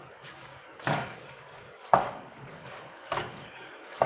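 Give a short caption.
Spatula stirring a thick mixture of cooked rice and vegetables in a stainless steel pan.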